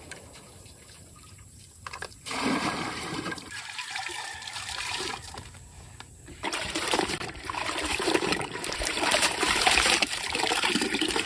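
Soapy water splashing and streaming into a plastic basin as clothes are hand-washed and wrung out. Quiet at first, with splashing starting about two and a half seconds in and heaviest in the second half.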